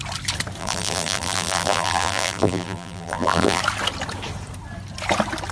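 Young black leopard splashing and sloshing water in a plastic tub with its paws and head. There is a long bout of splashing about half a second in, then two shorter ones.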